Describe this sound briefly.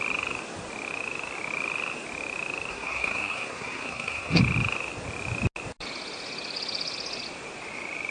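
A chorus of frogs.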